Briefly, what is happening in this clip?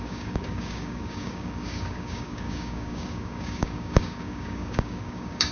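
Mountain bike front wheel being taken out of the fork.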